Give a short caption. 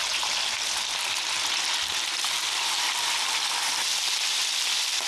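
A few sharp knocks and clicks.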